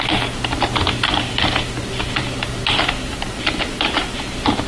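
Computer keyboard typing: an uneven run of single key clicks with short pauses between them, over a faint steady low hum.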